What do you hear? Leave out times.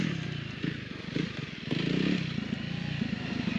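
Honda CRF300L single-cylinder dirt bike engines running: one idling steadily close by while another is ridden off over rough ground, its revs rising and falling.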